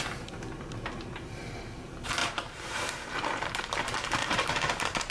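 Shredded cheddar cheese being shaken from its plastic bag and spread by hand over a casserole in an aluminium foil pan: crinkling, with a rapid run of small crackles from about two seconds in after a quieter start.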